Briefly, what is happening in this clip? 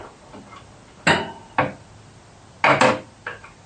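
Irregular knocks and clatters of things being handled on a workbench, about ten separate hits at uneven spacing.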